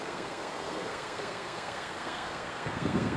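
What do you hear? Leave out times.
Outdoor ambience on a sunny hilltop: a steady soft hiss of breeze through the trees and the distant city.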